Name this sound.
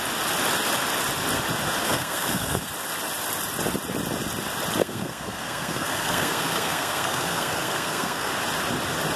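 rain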